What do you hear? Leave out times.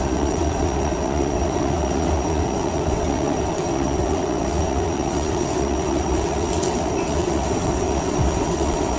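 Interior of an R68A subway car running along the track: a steady, loud rumble of wheels and running gear.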